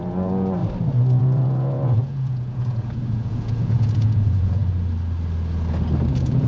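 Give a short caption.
Car engine heard from inside the cabin, its pitch climbing and dropping several times as the driver accelerates, shifts and eases off, over steady tyre and road noise on a wet road.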